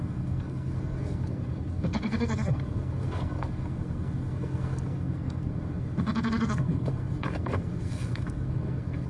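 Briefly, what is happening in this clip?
Goats bleating.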